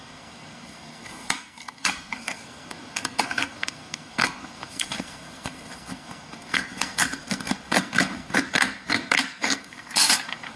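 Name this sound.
multi-tool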